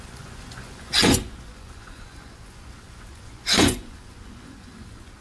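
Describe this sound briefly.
Paintless dent repair slide hammer pulling on a hot-glued tab stuck to a car body panel.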